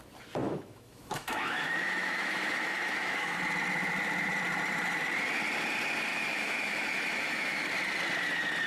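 A little water is poured into the feed tube, then an electric food processor is switched on about a second in and runs steadily with a high whine, mixing a thick, sticky carob dough. Its pitch rises a little midway, and it cuts off near the end.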